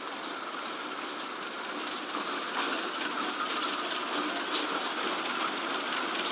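Diesel locomotive hauling a passenger train, running toward and past below, a steady running noise that grows louder from about halfway through as it draws near.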